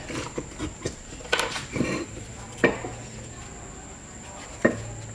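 Metal parts of an old Shinko electric drill's motor knocking and clicking as it is taken apart by hand: a handful of sharp taps, the loudest about three and five seconds in.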